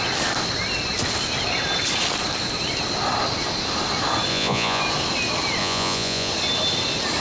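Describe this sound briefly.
Outdoor nature ambience: a steady high-pitched insect drone with scattered short bird chirps and a few sharp snaps or clicks.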